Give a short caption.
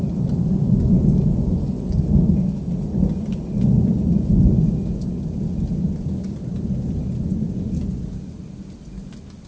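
A long roll of thunder.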